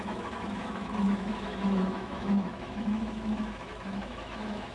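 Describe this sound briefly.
Vintage van engine running as the van drives off.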